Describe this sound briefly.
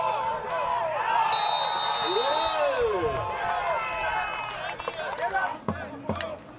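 Several voices shouting and calling out at a football game.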